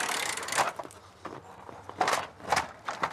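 Manual A&E 8500 RV patio awning being rolled in, its roller tube and arms rattling steadily until about half a second in. Then a few separate knocks and clacks as the awning arms are handled.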